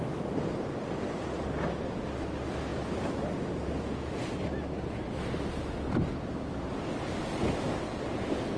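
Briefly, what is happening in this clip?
Wind buffeting the microphone over the steady wash of surf in a rough ocean inlet.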